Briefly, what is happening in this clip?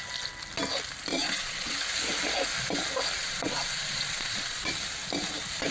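Onion and spices frying in oil in a metal kadhai: a steady sizzle.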